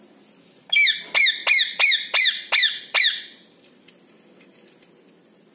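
Rose-ringed parakeet (Indian ringneck) calling: a quick run of about seven loud, high-pitched calls, each dropping in pitch, about three a second, starting half a second in and lasting about two and a half seconds.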